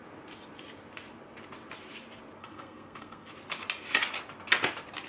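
A small paper care booklet being handled and opened by hand: soft paper rustles, with a few louder crisp rustles around four to five seconds in.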